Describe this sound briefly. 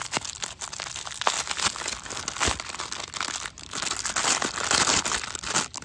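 Clear plastic packaging film crinkling and rustling as hands pull it open and peel it off a small toy.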